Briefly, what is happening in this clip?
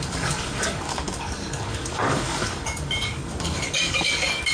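Toy poodles' claws clicking and tapping on a hard wooden floor as the dogs move about.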